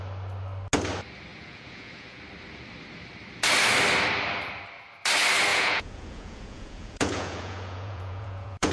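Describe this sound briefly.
AR-15-style carbine firing in an indoor range.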